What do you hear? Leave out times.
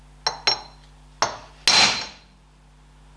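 Hammer tapping a metal drift to drive the outer race (cup) of a tapered roller bearing into a Ferguson TED20 front wheel hub. Sharp metallic taps with a ringing note come in bursts of a few strikes, separated by short pauses, as the race is worked down into its seat.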